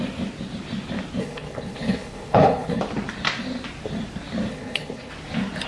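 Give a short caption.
Drinking from a plastic cup.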